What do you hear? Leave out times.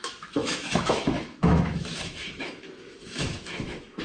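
Kitchen knife chopping red onion on a wooden cutting board: irregular knocks of the blade on the board.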